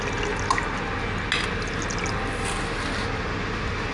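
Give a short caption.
About half a dozen short, sharp clicks and taps as plastic soil moisture sensor probes are handled and pushed into buckets of soil, over a steady low hum.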